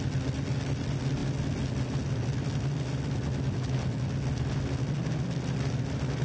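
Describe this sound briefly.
Quadcopter drone's motors and propellers humming steadily in flight.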